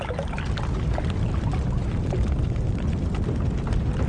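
Water trickling and lapping, with small plops in the first couple of seconds, over a low steady rumble.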